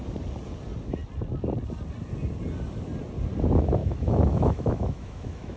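Wind buffeting a phone's microphone in uneven gusts, strongest a little past the middle, over the wash of surf on a beach.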